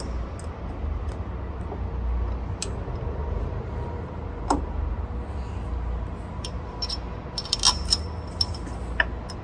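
Scattered small metallic clicks and clinks of bolts being fitted and hand-threaded through a pump's seal follower, with a quick run of clicks about seven and a half seconds in, over a low steady hum.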